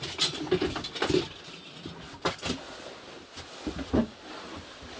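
Irregular knocks, scrapes and clatter as someone tugs and works at a stove damper that has been nailed shut, trying to pull it free.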